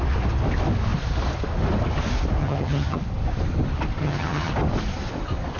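Wind buffeting the microphone over a steady rush of water along the hull of a small boat under way on open sea.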